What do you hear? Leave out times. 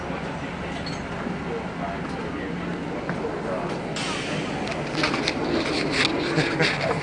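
Interior of a moving city bus.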